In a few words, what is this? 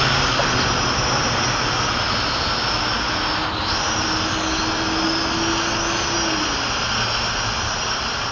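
quadcopter drone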